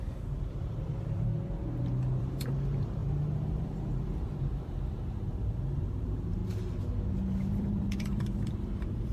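A car's engine idling, heard inside the cabin while the car stands at a traffic light: a low, steady hum. There is a faint click about two and a half seconds in and a few more clicks near the end.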